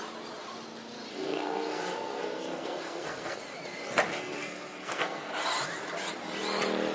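Electric radio-controlled stadium trucks racing on a dirt track, their motors and gears whining as they pass, with one sharp knock about four seconds in.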